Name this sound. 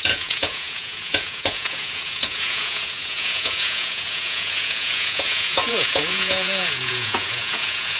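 frying food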